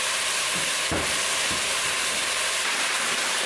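Green beans sizzling in oil in a skillet, a steady hiss. There is a low thump about half a second in, and the sizzle gets louder and more crackly near the end.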